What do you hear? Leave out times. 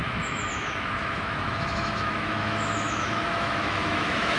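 DB Talent 2 (class 442) electric multiple unit approaching down the line.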